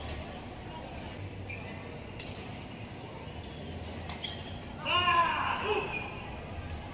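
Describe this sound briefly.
Badminton being played on an indoor court in a large, echoing hall. Scattered sharp racket-on-shuttlecock hits.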